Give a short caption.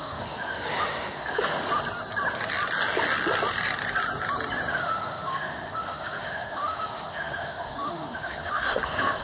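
Night ambience by a pond: a steady high-pitched insect drone with scattered short animal calls.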